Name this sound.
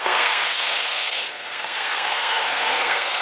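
feed pouring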